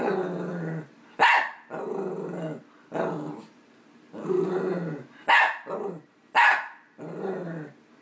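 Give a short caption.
Dogs growling and barking at each other.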